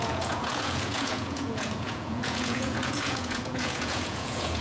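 Clear plastic bag crinkling and rustling as hands handle it and press it flat on the countertop, in irregular crackles.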